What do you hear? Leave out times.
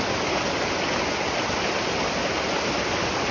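A river's water rushing steadily, an even noise with no change in level.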